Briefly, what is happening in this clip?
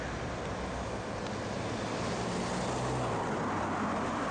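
Fire engine siren on a slow wail: one long rise and fall.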